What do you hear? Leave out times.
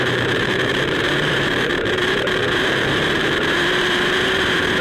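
BMW R1200GS Adventure's flat-twin engine pulling the motorcycle up a winding mountain road.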